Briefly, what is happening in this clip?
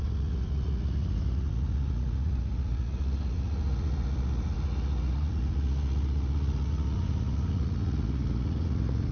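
Harley-Davidson Road Glide Special's V-twin engine running at road speed, heard from on the bike while riding. The pitch drops and climbs back again several times as the engine speed changes.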